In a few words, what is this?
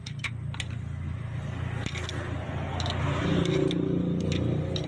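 metal parts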